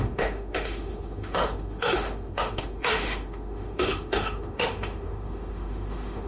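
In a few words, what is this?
utensil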